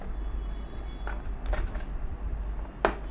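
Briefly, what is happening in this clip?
A handful of short clicks and knocks from steel electric rim locks being handled and one set down on a table.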